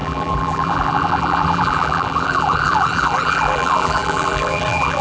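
Fire engine siren sounding, first in a fast warble and then in quick rising-and-falling sweeps.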